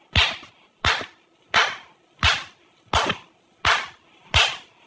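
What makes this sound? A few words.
ticking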